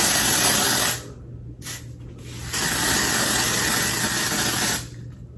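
Sally Hansen Airbrush Legs aerosol spray-tan can hissing as it sprays onto skin in two bursts: a short spray of about a second, then a longer one of about two and a half seconds.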